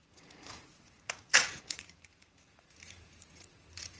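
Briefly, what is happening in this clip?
Aluminium foil crinkling and tearing as a foil-wrapped cardboard lid is peeled open by hand, in uneven spells of crackling.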